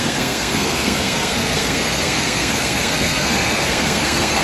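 A steady rushing noise with a flickering low rumble that does not let up.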